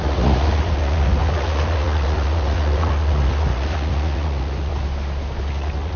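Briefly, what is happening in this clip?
Sea swell surging and washing against a rocky shoreline.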